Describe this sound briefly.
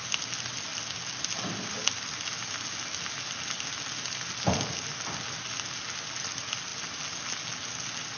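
Lamb chops and chicken breasts searing in frying pans: a steady sizzle with fine crackling.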